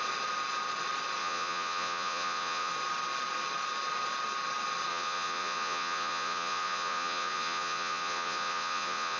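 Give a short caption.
Old Krumrein & Katz wheel bandsaw, about 110 years old and running on oil-filled plain bearings, spinning at full speed without cutting. It makes a steady, unchanging high whine.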